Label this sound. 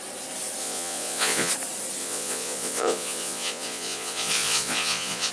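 cat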